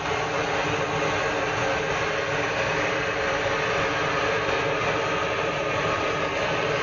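Batter-coated fritters deep-frying in a large wok of hot oil: a loud, steady sizzle and bubbling hiss of the frying oil.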